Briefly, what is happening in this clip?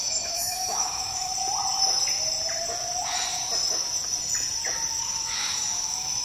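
Rainforest insects droning steadily at a high pitch.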